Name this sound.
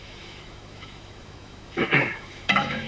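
wooden boards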